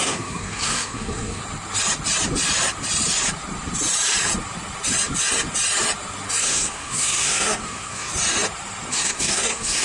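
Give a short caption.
Repeated short, irregular scraping strokes of a hand tool on a workpiece, like filing or sanding, over a steady background hum. The strokes come thickly for the first two-thirds.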